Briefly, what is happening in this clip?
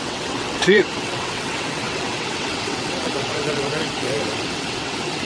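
Forest stream running steadily over rocks, a constant rushing of water.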